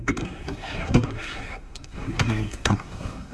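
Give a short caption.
Irregular knocks, clicks and rubbing from handling rod, reel and landing net on a small fishing boat, with wind on the microphone.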